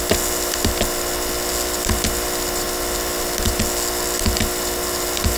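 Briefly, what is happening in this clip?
Irregular faint clicks and taps of a computer mouse and keyboard as windows are switched, over a steady electrical hum.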